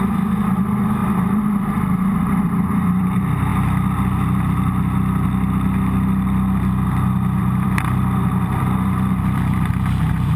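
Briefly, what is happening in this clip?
Jet boat's engine running steadily while the boat cruises up a calm river, heard from on board.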